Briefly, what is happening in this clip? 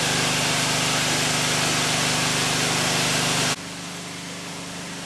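Heavy engine running steadily at idle, a low even hum under a broad hiss.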